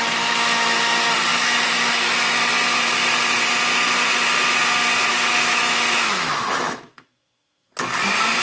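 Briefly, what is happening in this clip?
Electric countertop blender running at full speed, grinding garlic cloves and fresh herbs in a little water and vinegar into a seasoning paste.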